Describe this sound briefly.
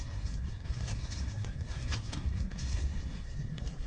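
Inside a Class 377 Electrostar electric train moving slowly out of a station: a low running rumble under a thin, steady high tone.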